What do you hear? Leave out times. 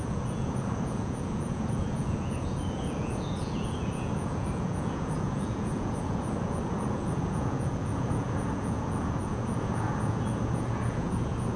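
Crickets trilling: one continuous high trill.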